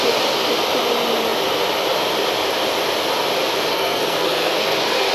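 Hair dryer blowing steadily: a constant rush of air with a faint motor whine.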